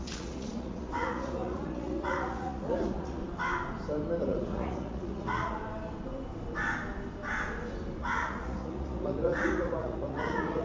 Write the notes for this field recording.
Serene atmopshere in the temple of Babulnath, disturbed only by a crow.